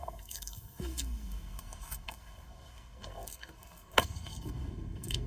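Close-up chewing of fried rice with peas and cashews, with small crunches and clicks, and one sharp crunch about three and a half seconds in as a cashew is bitten.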